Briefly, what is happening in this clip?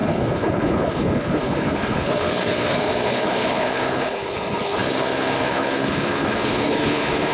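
Small two-stroke engine of a vintage moped running under way, mixed with a rushing noise.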